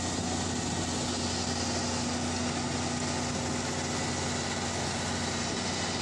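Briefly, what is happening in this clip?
Deutz-Fahr Agrotron TTV 7250 tractor's diesel engine running steadily under load while it pulls tillage harrows through the soil, a constant engine drone under a steady hiss.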